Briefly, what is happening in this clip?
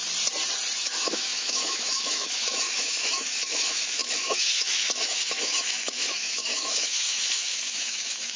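Pieces of taki fish sizzling in hot oil in a metal wok: a steady hiss.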